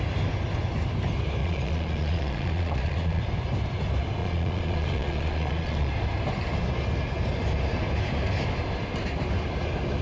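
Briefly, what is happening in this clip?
Passenger coaches rolling past, their wheels clattering over rail joints in a steady rumble with an occasional sharper knock.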